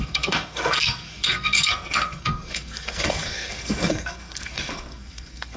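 Irregular metallic clicks and clinks of hand tools on the rear brake caliper bracket as it is bolted back onto the hub.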